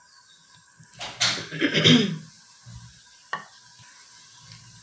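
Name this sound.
kitchen utensils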